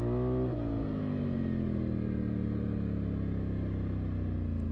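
Polaris Sportsman XP 1000 S ATV's twin-cylinder engine under way. The revs peak about half a second in, then the engine note falls slowly and steadily and settles into an even run.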